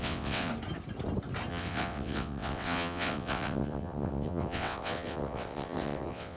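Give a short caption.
Komatsu PC200 hydraulic excavator digging: its diesel engine runs under a steady low rumble while the bucket scrapes and scoops through loose soil, with repeated knocks and clatter of earth against the bucket.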